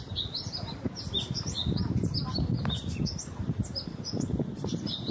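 Small birds chirping over and over, short high chirps in quick succession, several a second, over low irregular thumps and rustling close by.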